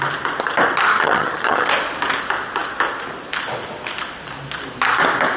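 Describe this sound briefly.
Table tennis ball hit back and forth, quick sharp clicks of the ball on the paddles and bouncing on the table, in rallies broken by short pauses.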